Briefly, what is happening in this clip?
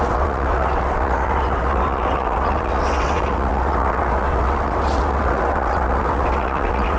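Steady outdoor ambience: a rushing haze that swells and eases over a low steady rumble, with a few short rasping bird calls now and then.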